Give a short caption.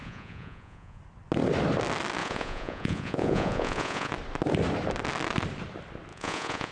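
Bonfireworks Whispering Waves, a 16-shot 25 mm crackling fireworks battery, firing.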